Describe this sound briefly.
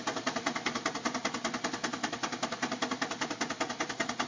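Advance steam traction engine working hard under load on a dynamometer: a steady, rapid run of sharp exhaust chuffs from the stack.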